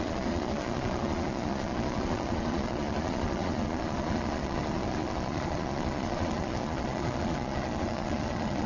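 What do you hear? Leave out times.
Bomag BW212D-2 single-drum vibratory roller running steadily, its diesel engine and vibrating steel drum compacting earth fill in rocking-mode vibration.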